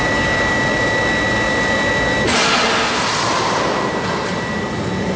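Fire-test furnace running steadily with constant high whistling tones. About two and a half seconds in, the heated reinforced concrete bearing wall gives way by out-of-plane buckling: a sudden loud burst of hissing noise that fades over the next two seconds.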